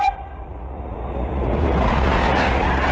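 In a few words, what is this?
train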